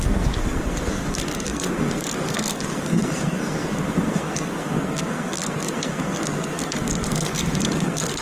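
Irregular light clicks, taps and rustles of a climber working down a tall ship's rigging: prosthetic feet, shoes and hands on the ratlines and wire shrouds, over a steady hiss of wind.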